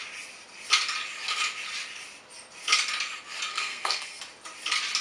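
Cleaning rod scraping up and down inside a detached Remington 870 shotgun barrel, one stroke about every two seconds. Each stroke starts with a sharp click and runs into a scraping hiss lasting most of a second.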